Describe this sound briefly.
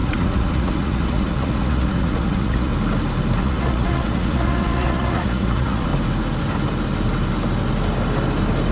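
Taxi cab interior while driving.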